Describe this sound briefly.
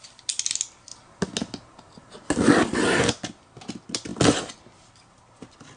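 A cardboard shipping case being handled and cut open: a box cutter slicing along the packing-tape seam, and the cardboard flaps scraping and tearing as they are pulled open, in irregular bursts with short pauses.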